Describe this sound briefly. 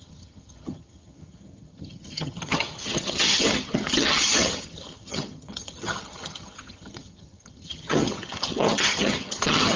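Hands kneading and pressing a thick mass of slime, making wet squishes and crackly clicks.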